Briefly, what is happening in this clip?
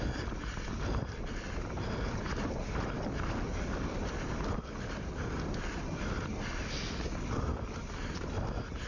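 Mountain bike descending a rocky dirt singletrack: tyres rolling and crunching over dirt and stones, with the chain and frame rattling on every bump and wind buffeting the microphone.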